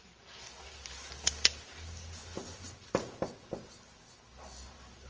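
Marker pen writing on a whiteboard: a few faint, short strokes and taps as letters are drawn, over a low steady room hum.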